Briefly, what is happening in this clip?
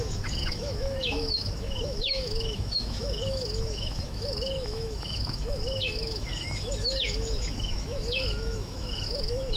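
Bush ambience: insects trilling steadily at a high pitch while birds give many short, quick chirps.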